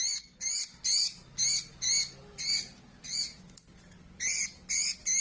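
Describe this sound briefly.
Budgerigar screeching over and over while held in the hand.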